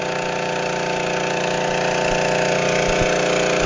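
A motor running steadily with an even hum, growing slightly louder.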